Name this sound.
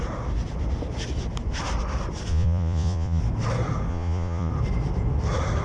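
footsteps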